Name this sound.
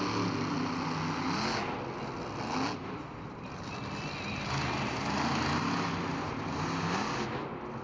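monster truck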